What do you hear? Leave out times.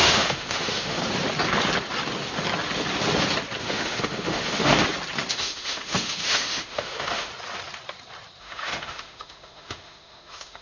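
Irregular rustling, scraping and knocking of hands-on building work with natural materials.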